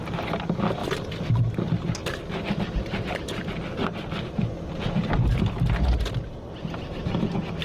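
Live crawdads sliding out of a tipped plastic cooler into a pot of boiling water, their shells clicking and scrabbling against the plastic as they drop in: a dense run of small clicks and patters.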